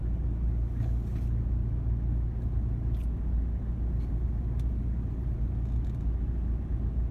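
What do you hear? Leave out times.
Steady low rumble of a moving vehicle's engine and road noise from the vehicle the recording is made on, with a few faint ticks.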